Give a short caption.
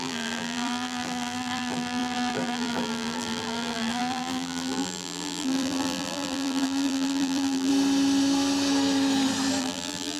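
Motor of the concrete-pouring machinery running with a steady hum, stepping slightly up or down in pitch a few times, with a few light knocks.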